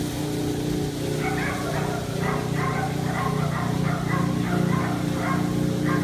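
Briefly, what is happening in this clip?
Steady drone of a boat engine running, the kind that drives a fireboat's water cannon.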